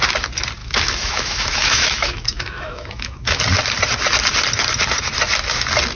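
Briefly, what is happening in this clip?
Dry clothes iron with the steam off sliding back and forth over parchment paper, a continuous rustling, crinkling scrape of paper.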